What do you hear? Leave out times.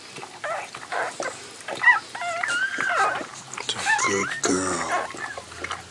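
Newborn bull pei puppies squeaking and whimpering in short, high-pitched, rising-and-falling cries, in two bouts, with scattered clicking suckling sounds while they nurse.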